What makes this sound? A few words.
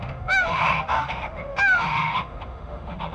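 birds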